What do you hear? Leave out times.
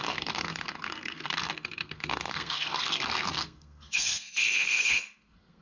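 Harrison metal lathe running under load as a large twist drill bores into a part spinning in the chuck, a steady machine noise.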